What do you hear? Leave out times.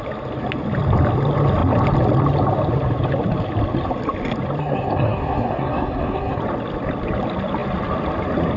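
Muffled underwater rumble and bubbling heard through a sealed GoPro dive housing, with air streaming from the divers' air-fed helmets.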